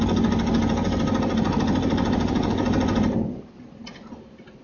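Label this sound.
embroidery machine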